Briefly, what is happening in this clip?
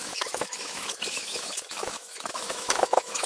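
Hand sanding of a plastered wall and ceiling edge.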